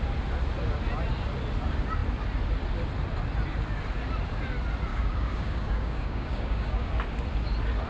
Löhrrondell, square, Koblenz, Deutschland - Löhrrondell 9
Binaural recording of the square. Second day, a saturday, ninth of several recordings to describe the square acoustically. On a bench, children's day, homeless people discussing.